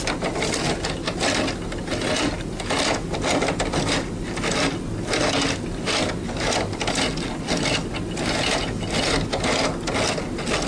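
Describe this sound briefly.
Plastic clicking and clattering from a hand-cranked 3D-printed two-legged walking mechanism as its linkages and legs are worked.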